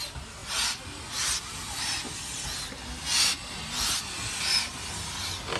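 Ivatt Class 2 2-6-2T steam tank locomotive No. 41313 chuffing slowly past. Its exhaust beats come a little under two a second, alternating louder and softer, over a steady hiss of steam.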